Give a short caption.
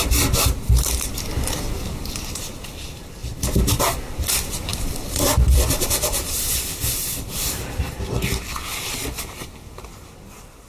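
A hand rubbing and pressing on the back of a sheet of paper laid over inked plastic, transferring an oil-paint monoprint. The rubbing is steady, with paper rustles and a few sharp knocks.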